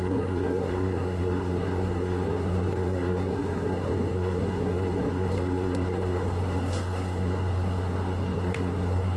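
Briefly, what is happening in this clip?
Steady low mechanical hum of workshop room noise.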